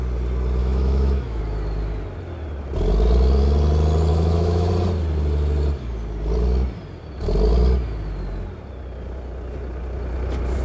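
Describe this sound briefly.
Caterpillar 320CL excavator with a Cat 3306 inline-six diesel, running under load while digging and loading rock: a steady engine note with a hydraulic whine that rises and falls as the boom, stick and bucket move.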